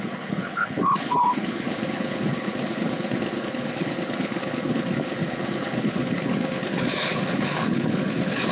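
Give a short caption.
Steady engine and street traffic running at a roadworks dig.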